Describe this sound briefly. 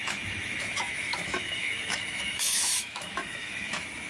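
Automatic plastic tube filling and sealing machine running: a steady rattle of many clicks and knocks over a continuous hiss.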